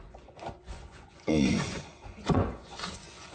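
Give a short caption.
Cookware being handled at a stove.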